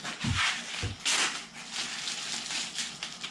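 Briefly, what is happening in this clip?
Packing material being handled.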